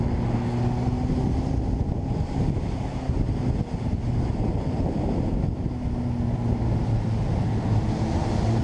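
Motorcycle engine running under heavy wind rush on the microphone while riding, the engine's pitch shifting up and down with speed.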